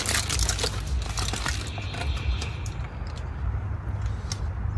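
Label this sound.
bird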